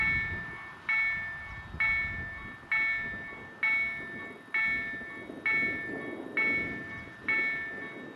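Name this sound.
crossing bell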